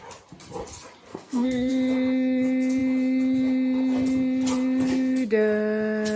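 A long, drawn-out spoken 'Müüüde' (tired), a conditioned relaxation signal for the dogs: one steady held note that steps slightly down in pitch on the second syllable about five and a half seconds in. Before it comes the faint scuffling of two dogs playing.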